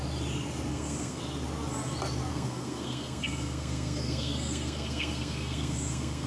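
Birds giving short, high chirps and chip calls at irregular intervals over a steady low rumble like a distant motor.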